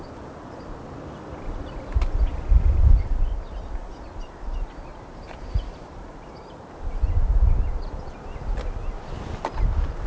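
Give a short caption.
Wind buffeting the microphone in irregular gusts.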